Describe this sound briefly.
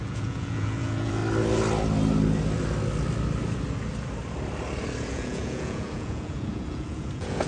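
Road traffic.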